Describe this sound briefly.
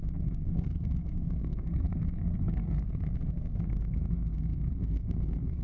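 Power Wheels ride-on toy Jeep driving along asphalt: the steady low rumble of its hard plastic wheels and drive motors, with wind on the microphone.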